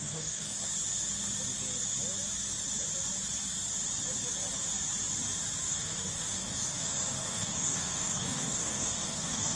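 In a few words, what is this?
background noise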